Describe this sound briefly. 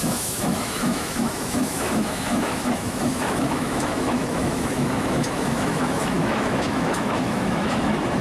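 Ex-GNR V class 4-4-0 three-cylinder compound steam locomotive No.85 Merlin pulling away with a train: regular exhaust beats over hissing steam.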